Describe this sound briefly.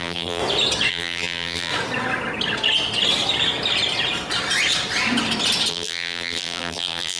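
Budgerigars chattering in a cage: a busy, unbroken stream of short, high chirps and warbles from several birds at once.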